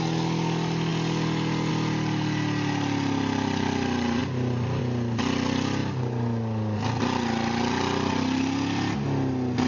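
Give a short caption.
Engines of two demolition-derby cars, a Buick and a Saturn, revving hard and unevenly, their pitch rising and falling again and again as the cars shove against each other.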